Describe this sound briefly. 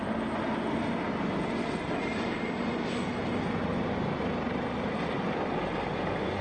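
AgustaWestland AW139 twin-turbine helicopters flying low overhead: a loud, continuous rotor beat over a steady turbine whine.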